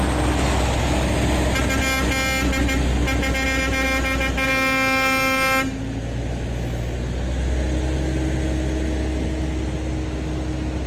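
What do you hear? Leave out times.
Diesel semi truck passing close by with its engine running.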